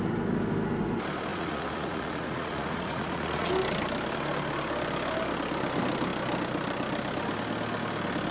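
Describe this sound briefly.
Hürlimann tractor's diesel engine running as it is driven up the ramps onto a low-loader trailer.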